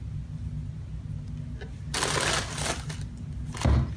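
Plastic packaging rustling for about a second while things are handled in the camera box, then a single sharp knock on the table near the end.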